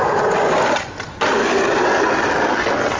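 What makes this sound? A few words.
skateboard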